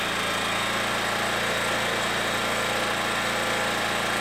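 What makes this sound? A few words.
generator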